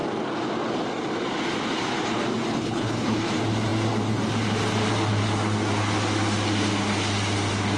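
C-130J Hercules' four Rolls-Royce AE 2100 turboprops with six-blade propellers, running loud through a maximum-effort assault landing rollout. About three seconds in, a strong steady low propeller drone sets in over the roar as the propellers bite in reverse to stop the aircraft short.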